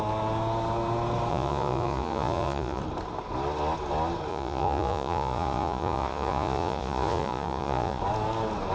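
Quad (ATV) engine running hard while riding a dirt trail, heard from the seat. Its pitch holds steady at first, then about two and a half seconds in drops and climbs again and again as the throttle is eased off and opened through the trail.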